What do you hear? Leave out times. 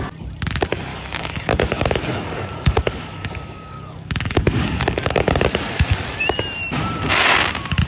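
Fireworks display.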